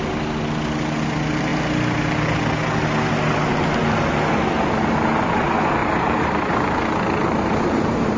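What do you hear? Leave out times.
Race-convoy vehicles (support cars and an ambulance van) passing at speed under a loud steady engine drone.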